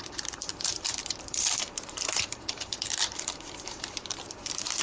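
A stack of rugby league trading cards being handled and flicked through by hand: irregular papery rustles and light card-on-card clicks, busiest in the first half and again about four and a half seconds in.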